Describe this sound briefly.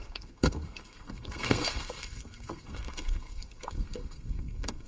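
Scattered knocks, bumps and rustles of handling on a fishing kayak, with wind rumbling on the microphone.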